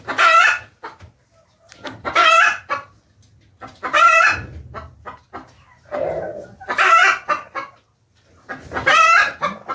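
Chickens calling: five short, loud calls about two seconds apart, with softer clucking and faint clicks in between.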